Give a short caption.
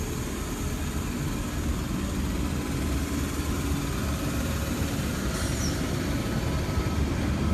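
Eight-car V set electric double-deck train pulling out and rolling past, a steady rumble of motors and wheels on the rails that slowly grows louder as it gathers pace, with a few faint ticks.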